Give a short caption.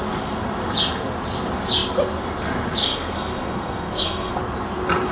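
A small bird chirping repeatedly.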